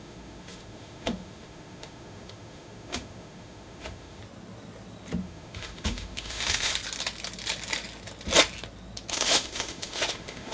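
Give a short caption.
A few light clicks of trading cards being handled.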